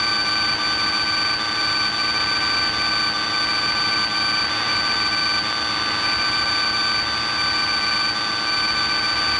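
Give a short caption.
Single-engine Piper Cherokee's piston engine and propeller droning steadily in flight, heard from inside the cabin, with a few steady tones over the noise.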